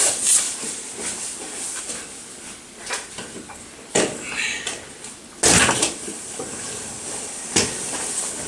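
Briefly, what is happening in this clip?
A door and luggage being handled in a small room: scattered knocks and clunks.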